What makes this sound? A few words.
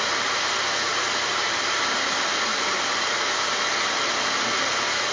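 fan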